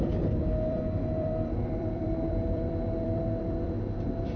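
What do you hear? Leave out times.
Electric train running at speed, heard from inside the driving cab.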